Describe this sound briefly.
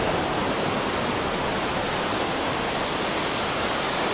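Steady rushing of ocean water, like surf, swelling and easing slowly.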